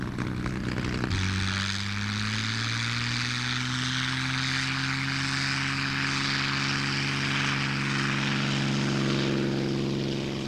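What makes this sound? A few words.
propeller aircraft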